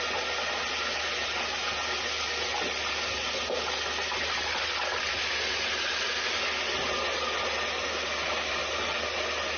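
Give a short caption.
Chicken leg pieces deep-frying in hot oil in a wok.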